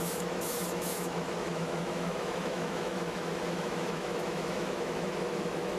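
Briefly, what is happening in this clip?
Spray booth exhaust fan running with a steady hum and rushing noise. Over it, an HVLP spray gun gives short hissing bursts of spray.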